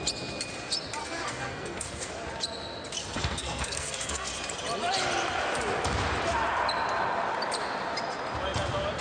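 Fencers' footwork on a sports-hall piste, with repeated thuds and stamps and many sharp clicks. Voices are heard in the echoing hall. The sound grows louder and busier for a few seconds past the middle, as an exchange is fenced and a touch is scored.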